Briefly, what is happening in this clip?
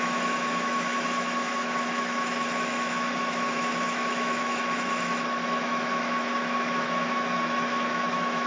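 Metal lathe running at steady speed with a constant whine, its three-jaw chuck spinning a rod while a twist drill bores a hole into the rod's end.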